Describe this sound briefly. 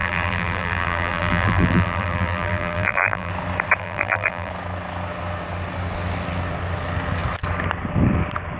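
Steady low drone of light piston aircraft running on the field, including a Guimbal Cabri G2 helicopter hovering low.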